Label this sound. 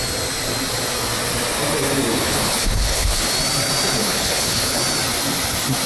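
hiss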